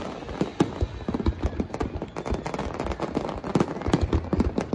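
Fireworks display: a dense, rapid stream of crackling and popping from many shells and crackle stars bursting overhead, with a few louder bangs mixed in.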